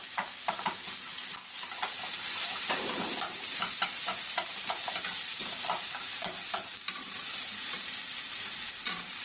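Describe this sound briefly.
Sliced onions sizzling steadily in a non-stick frying pan while wooden chopsticks stir them, with frequent small clicks and taps of the chopsticks against the pan.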